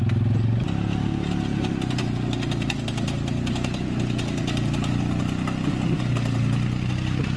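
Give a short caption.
Suzuki KingQuad ATV's single-cylinder engine running under load as the quad is driven on square wheels.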